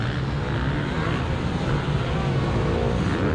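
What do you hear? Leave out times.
Motocross dirt bike engines revving on the track, their pitch rising and falling several times as the riders throttle on and off.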